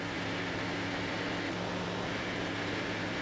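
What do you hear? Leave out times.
Weiler Matador SV metal lathe taking a 1 mm cut on the mandrel stock: a steady motor and gear hum with a held tone, under the hiss of the cutting.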